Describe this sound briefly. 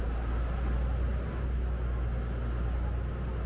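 Saen Saep canal express boat's engine running steadily: a constant, loud low rumble.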